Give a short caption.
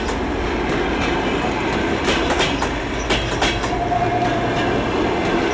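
Passenger coaches rolling past at speed: their wheels clicking over rail joints above a steady rolling rumble.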